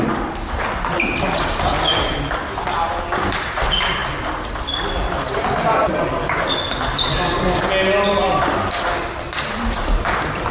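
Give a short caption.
Table tennis balls clicking off bats and tables in doubles rallies, a quick run of short, high pings and taps, with more rallies on nearby tables adding further clicks.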